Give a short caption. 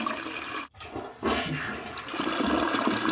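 Toilet flushing: water rushing out of the tank and swirling down the bowl.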